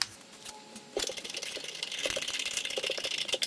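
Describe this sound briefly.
A hand screwdriver driving a screw into a 3D-printed plastic part.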